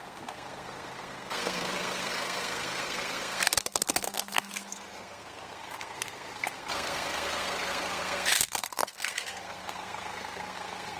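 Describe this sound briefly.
A car engine idling while a tyre rolls slowly over plastic toys and crushes them.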